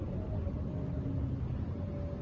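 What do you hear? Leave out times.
Mercedes-Benz O405N2 city bus under way, heard inside the cabin.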